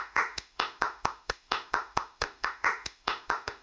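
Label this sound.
hand claps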